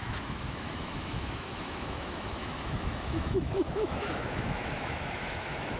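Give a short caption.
Lake waves washing onto the shore, with wind buffeting the microphone in a gusty low rumble.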